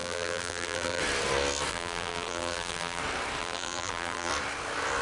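Vintage two-stroke racing snowmobile engines revving up and down in a series of rising and falling pitches, easing off somewhat near the end.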